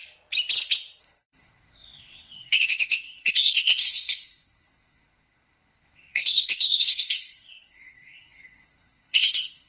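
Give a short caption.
Orange-headed thrush singing loud phrases of rapid, sharp high notes.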